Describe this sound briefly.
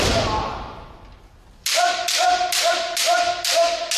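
Bamboo shinai cracking against kendo armour and the partner's shinai, each strike echoing in the hall, with shouted kiai. Four separate strikes come first.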